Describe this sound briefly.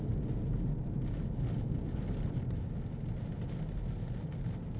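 Steady noise inside a car's cabin while driving through heavy rain on a wet, partly flooded road: engine and tyres on water, with rain on the car.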